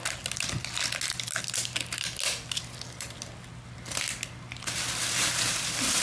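Small plastic wrapper crinkling and tearing in a child's fingers as a toy accessory is unwrapped: many short, sharp crackles. For the last second and a half an even hiss takes over.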